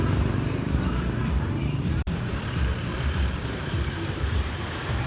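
Street traffic: motorcycles and other vehicles running along a road, a steady rumbling noise with a momentary break about two seconds in.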